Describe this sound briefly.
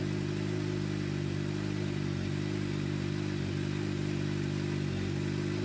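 Suzuki GSX-R600's inline-four engine running through an M4 exhaust muffler: idling steadily.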